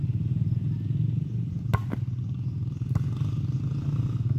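A steady low engine drone with a fine pulsing beat, and three sharp clicks about two, three and four and a half seconds in.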